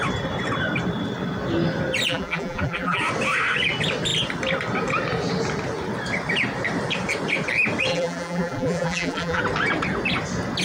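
Budgerigars chirping and chattering softly: quick high chirps in short bursts with pauses between, the happy warble of contented budgies.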